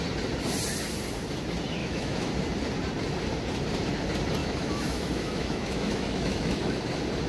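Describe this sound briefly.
Subway train running over an elevated steel structure.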